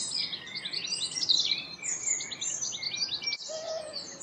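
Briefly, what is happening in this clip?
Several songbirds singing and calling at once, a busy mixed chorus of high chirps and trills.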